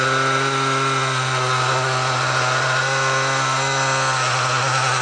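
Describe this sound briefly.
Oscillating multi-tool (vibratory cutter) running steadily as it cuts through the Defender's plastic front bumper panel, a loud even buzz that holds one pitch throughout.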